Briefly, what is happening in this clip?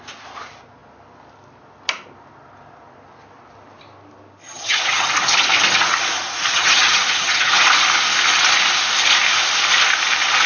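A few faint clicks and one sharp tap.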